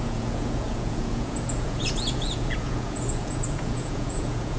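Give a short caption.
Small birds chirping over a low, steady outdoor background noise.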